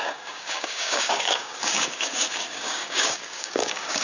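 Brown paper bag rustling and crinkling in irregular bursts as hands open it and pull out the inverter's red and black battery cables.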